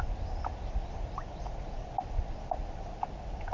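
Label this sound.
clicks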